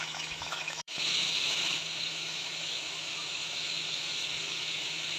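Chicken pieces sizzling in hot oil in a karahi, a steady frying hiss over a faint low hum. It cuts out for an instant about a second in, then comes back louder for about a second before settling.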